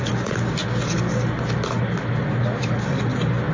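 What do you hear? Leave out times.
Hands handling something small close to the microphone.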